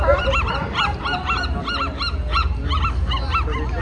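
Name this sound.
sea lion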